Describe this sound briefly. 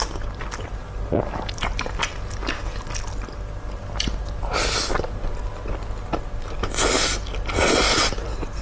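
Close-miked eating: a person biting and chewing a mouthful of rice mixed with braised meat, with a plastic spoon scraping and stirring in a steel pot. Short clicks and mouth sounds run throughout, with a few louder scraping bursts.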